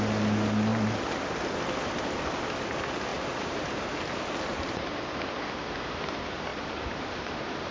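Steady rain falling on forest foliage, an even hiss throughout.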